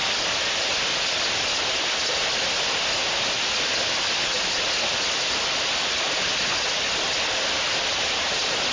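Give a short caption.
Rain falling on a waterhole's surface: a loud, steady hiss.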